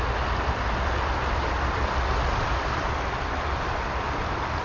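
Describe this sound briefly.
Steady rushing of flowing stream water, with a low, uneven rumble underneath.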